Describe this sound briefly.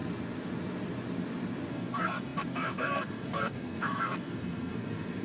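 Steady low rumble of a car driving on a snowy road, heard from inside the cabin.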